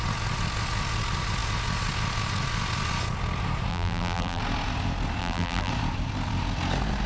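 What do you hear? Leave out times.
Farm machinery engine idling steadily.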